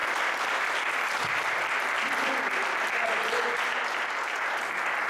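Audience applauding steadily, with a voice faintly heard through it about two seconds in.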